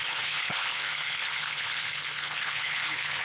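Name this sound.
frying food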